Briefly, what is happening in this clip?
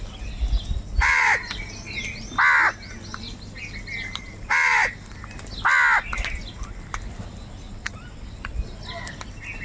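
House crows cawing.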